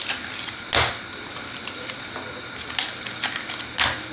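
Trading cards and a clear hard plastic card holder being handled and set down on a table: light ticks and rustles, with a sharp knock about a second in and another near the end.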